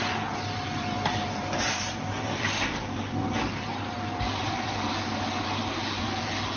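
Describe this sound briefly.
Shark upright vacuum cleaner running steadily while its hose wand is drawn over carpet, rubbing and scraping.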